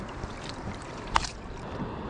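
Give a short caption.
Steady wind and water noise around a boat.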